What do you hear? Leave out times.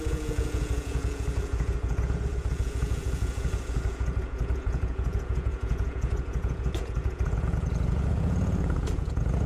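Motorcycle engine running under the rider, heard from a camera mounted on the bike.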